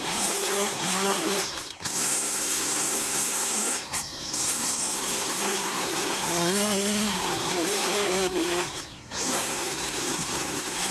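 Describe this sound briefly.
Petrol line trimmer running at high revs, its nylon line cutting long grass along the edge of a concrete path. The engine pitch wavers and the throttle eases off briefly several times before revving up again.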